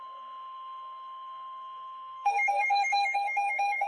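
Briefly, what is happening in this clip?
NOAA weather alert radio sounding a warning alert.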